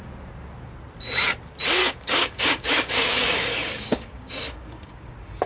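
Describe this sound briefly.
Cordless drill driving wood screws through a concealed cabinet hinge into a wooden door.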